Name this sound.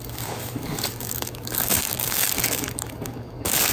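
plastic bag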